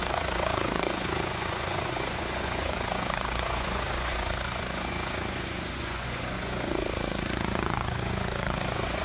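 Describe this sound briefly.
Airbus Helicopters H135 twin-turbine helicopter landing.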